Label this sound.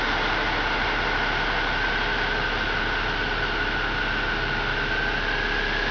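diesel engine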